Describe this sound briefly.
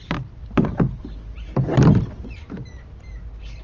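Knocks and bumps of a small fishing boat and the angler's gear being handled.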